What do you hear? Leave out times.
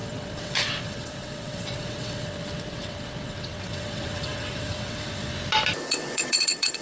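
Wooden spatula scraping julienned vegetables off a glass plate into a frying pan.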